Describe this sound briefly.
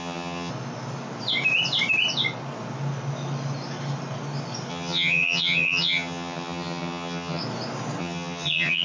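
A songbird singing.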